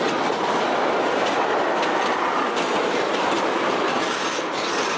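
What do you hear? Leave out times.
Freight train's tank cars rolling slowly past: a steady rumble of steel wheels on rail, with clacks at the rail joints and short high wheel squeaks now and then.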